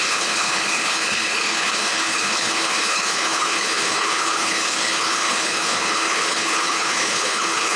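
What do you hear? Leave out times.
DeWalt heat gun running steadily, blowing hot air onto beech slats that are clamped around a form, to soften them for bending without steam: an even hiss of air with a faint steady hum.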